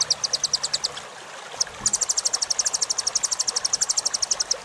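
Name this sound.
nuthatch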